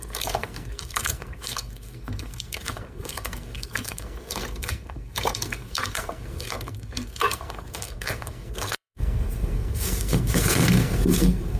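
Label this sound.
slime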